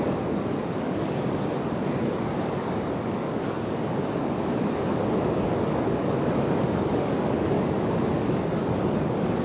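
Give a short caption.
Ocean surf washing onto a beach: a steady rushing wash that swells and eases slightly, with a few faint brief high sounds.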